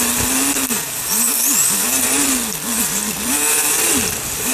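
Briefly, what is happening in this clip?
Royal Enfield Bullet's single-cylinder engine heard from the saddle, its note rising and falling again and again as the throttle is opened and closed, over tyre hiss on a wet road.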